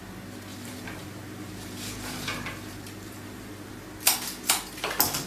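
Handling noises from flower arranging: a soft rustle, then a quick run of about four sharp clicks and snaps near the end, over a steady low hum.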